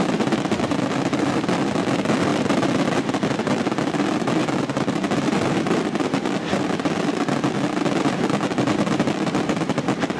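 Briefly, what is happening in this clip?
Aerial fireworks display in a dense, rapid-fire barrage: shell bursts and crackles follow so closely that they run together into one continuous loud rattle of explosions.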